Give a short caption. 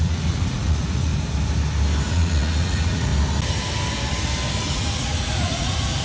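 Steady workshop noise.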